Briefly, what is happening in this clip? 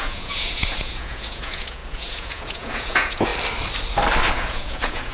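Expanded polystyrene (EPS) foam ceiling boards being handled and pressed into a metal drywall grid: a quiet start.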